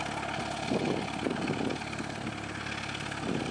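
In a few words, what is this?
aircraft engine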